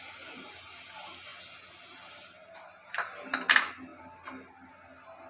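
Knife knocking on a cutting board while small limes are cut: a quick cluster of sharp knocks about three seconds in, with a few lighter taps after.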